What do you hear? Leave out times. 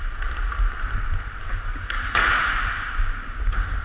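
Hockey play heard from a helmet-mounted camera: a steady skating rumble and wind buffeting the microphone.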